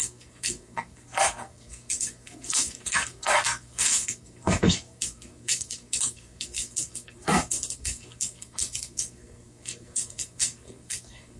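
A spatula scraping and scooping thick, creamy chicken-and-cheese filling out of a mixing bowl onto a tortilla: a string of short, irregular scrapes, taps and soft squishes.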